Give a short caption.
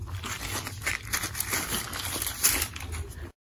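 Plastic of a foot mask crinkling and rustling as it is handled, with many small sharp crackles.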